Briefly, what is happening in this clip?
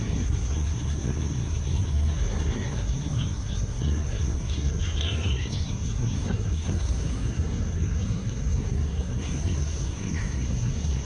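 Steady insect chorus.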